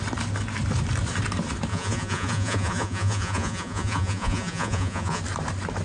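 Homemade borax slime being kneaded and squished by hand in a plastic tub: a steady run of many small clicks and pops.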